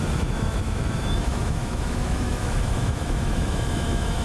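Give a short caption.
FPV drone's electric motors and propellers whining steadily over heavy wind rumble on the onboard microphone.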